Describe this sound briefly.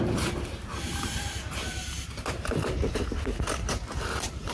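Cardboard parcel wrapped in packing tape being handled, cut with scissors and torn open.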